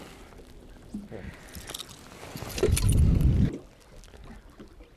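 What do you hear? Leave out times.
Water sloshing and splashing against the side of an aluminum fishing boat, with handling noise.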